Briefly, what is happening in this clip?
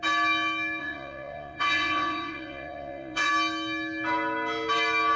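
Church bells ringing: several bells of different pitch struck one after another, each ringing on into the next.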